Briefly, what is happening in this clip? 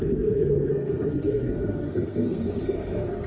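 Muffled underwater rumble and water noise, a steady low wash with nothing above a dull roar, picked up underwater over a reef.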